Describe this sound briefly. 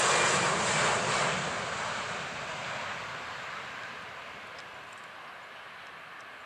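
Four-engine Airbus A340 jet airliner at takeoff thrust: a loud, even jet roar with a faint falling whine as it passes on the takeoff roll.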